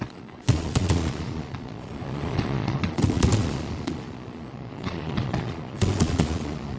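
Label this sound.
fireworks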